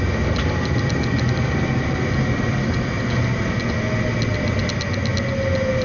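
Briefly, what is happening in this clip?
Cockpit noise of a CRJ 700 rolling out on the runway after landing: a steady rumble and rush under a whine that falls slowly and evenly in pitch as the rear-mounted GE CF34 turbofans spool down.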